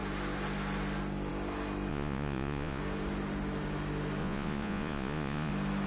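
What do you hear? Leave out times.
Haiqi sawdust-fired biomass burner running: a steady mechanical drone of its blower and fire, with a low hum underneath.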